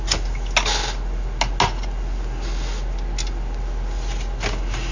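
A few light clicks and taps from a paintbrush and a watercolor pan palette being handled, the sharpest click about one and a half seconds in, over a steady low hum.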